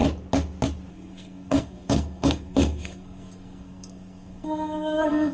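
Stainless-steel bowl of cake batter being tapped down on a hard surface, eight sharp knocks in two quick groups of four, to knock the air bubbles out of the batter. A voice comes in near the end.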